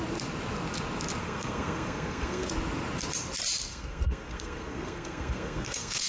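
Handheld automatic wire stripper clamping and springing back as it strips insulation off a thin wire. It makes several sharp clicks: a loud one about three and a half seconds in, then a quick pair and one more near the end.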